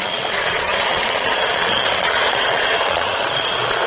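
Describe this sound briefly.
Handheld electric mixer running steadily, its beaters whipping egg whites in a bowl.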